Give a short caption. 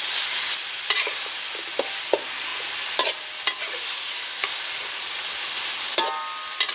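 Chicken and chili curry paste sizzling in a large steel wok, stirred with a metal spatula that scrapes and knocks against the pan.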